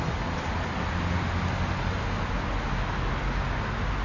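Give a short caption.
Steady rumble of road traffic passing on the street.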